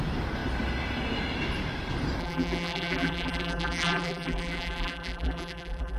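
Container freight train's wagons rolling past on the rails: a steady rumble with faint high steady tones, one short sharp knock about four seconds in, and the sound growing quieter near the end.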